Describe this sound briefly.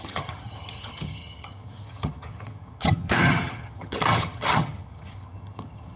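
Pneumatic roofing nailer firing nails through asphalt shingles, in several clusters of quick, sharp shots, with quieter rustling of shingles being set in place between them.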